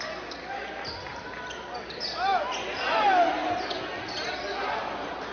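A basketball bouncing on the hardwood floor of a large gym during play, with crowd voices in the hall and a louder moment of high gliding sounds about halfway through.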